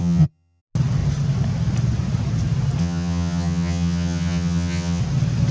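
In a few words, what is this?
background rumble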